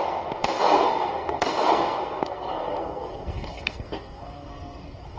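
SIG P226 MK25 9mm pistol firing three shots about a second apart, each followed by a long echo, then a weaker fourth shot, at bowling pins.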